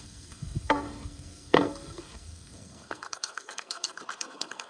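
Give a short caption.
Frozen Cajun trinity of onion, celery and bell pepper sizzling in bacon grease in a cast iron jambalaya pot, stirred and scraped with a wooden paddle.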